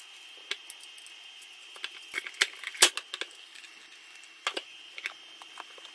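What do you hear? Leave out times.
Scattered plastic clicks and knocks as a filament spool is set into a plastic dry box and the box's clear lid is fitted.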